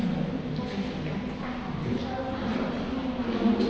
Title: 202007051434 Fukuda Art Museum, 2F Gallery
Date: 202007051434
Recorder: Zoom F1
Microphone: Luhd PM-01Binaural
Technique: Binaural Stereo
Location: Saga-Arashiyama, Kyoto, Japan
GPS: 35.013843, 135.676228
Content: binaural, stereo, japan, arashiyama, kansai, kyoto, people, museum, fukuda, art, gallery, 2020, summer, second floor